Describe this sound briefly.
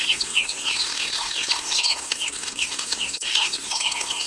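Several wild birds calling: a constant run of short, quick high chirps.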